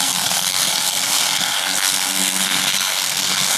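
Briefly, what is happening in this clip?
Light helicopter's engine and main rotor running steadily.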